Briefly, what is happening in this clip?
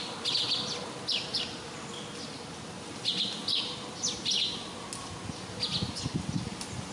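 Small birds chirping.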